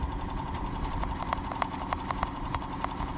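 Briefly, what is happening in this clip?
Small outboard motor running steadily at trolling speed.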